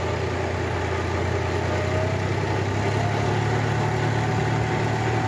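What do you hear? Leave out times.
David Brown 880 tractor's diesel engine running under way on the road, warming up on its first run after a service.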